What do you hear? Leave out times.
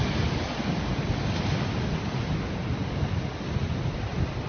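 Atlantic surf breaking and washing over a black volcanic rock reef, a steady rushing wash with a low rumble, with wind buffeting the microphone.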